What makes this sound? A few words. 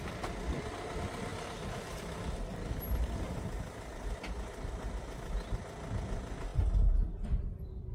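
car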